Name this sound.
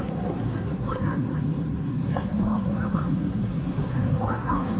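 train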